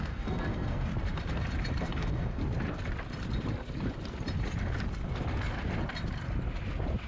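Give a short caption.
Wind rushing over the microphone of a mountain bike riding fast on a dirt trail, with a running rattle of clicks and knocks from the bike over rough ground.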